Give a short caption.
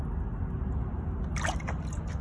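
Water sloshing in a bucket and dripping and trickling off a submersible servo motor as it is lifted out of the water.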